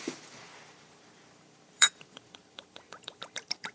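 A glass bottle clinks once about two seconds in, then coffee liqueur is poured from it into a cocktail shaker: a faint run of short glugging ticks that come faster and faster.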